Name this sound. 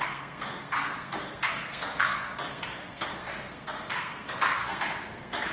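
table tennis ball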